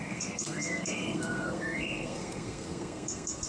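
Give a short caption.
Small garden birds calling.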